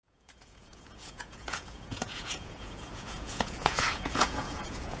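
Foil wrapper of a Pokémon trading card booster pack crinkling as it is pulled open, and the cards inside sliding out and being handled. Faint, with a scatter of sharp crackles, starting after a moment of dead silence.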